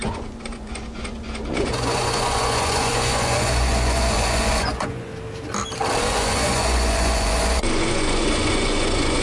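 Industrial single-needle lockstitch sewing machine topstitching a heavy black cotton strap. It starts stitching about one and a half seconds in and runs for about three seconds, then stops briefly. It runs again for about two seconds and stops shortly before the end.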